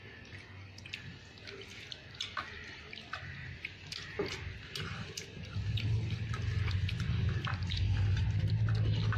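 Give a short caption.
Dry, charred pumpkin leaves crackling and rustling in small irregular clicks as fingers tear open a coal-roasted leaf parcel on a plate.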